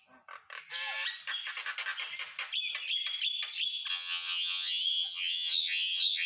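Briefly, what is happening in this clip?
Javan myna chattering.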